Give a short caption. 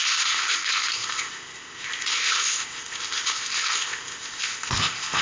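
Small plastic zip bag of uranium glass beads crinkling faintly and irregularly as it is turned and squeezed in the hand.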